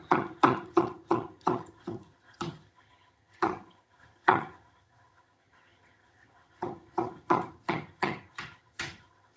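Kitchen knife chopping peeled potatoes on a cutting board: a run of sharp knocks about three a second, a pause in the middle broken by two single cuts, then another run of knocks.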